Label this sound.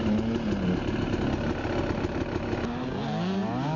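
dirt bike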